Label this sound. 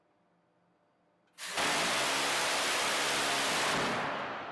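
rotary cannon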